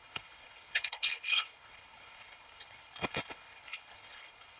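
A small spoon clicking and tapping against a stainless steel plate as ground spices are spooned out onto it: a quick cluster of clicks about a second in, then a few faint ticks.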